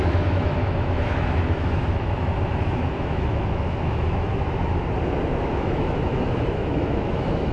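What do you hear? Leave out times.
Tokyo Metro Marunouchi Line subway train running through a tunnel: a steady rumble of wheels and running gear.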